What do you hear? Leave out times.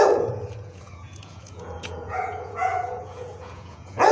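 Dog barking.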